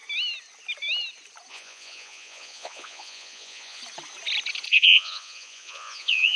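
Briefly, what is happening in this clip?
Several songbirds singing in a garden.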